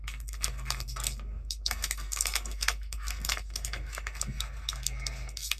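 Plastic candy-bar wrapper crinkling and crackling in a child's fingers as she picks and pulls at it, trying to get it open. The crackles come in a dense, irregular stream with no pause.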